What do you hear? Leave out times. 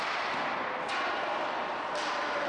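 Ice hockey game in a rink.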